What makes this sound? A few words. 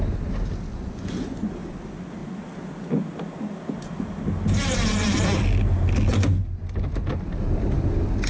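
power drill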